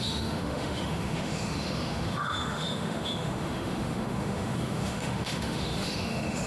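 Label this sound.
bird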